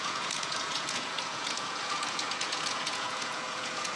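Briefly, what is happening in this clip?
Model railway wagons rolling past on the track, their metal wheels clicking irregularly over the rail joints. Under them is the faint steady diesel engine sound from the locomotive's DCC sound decoder and speaker.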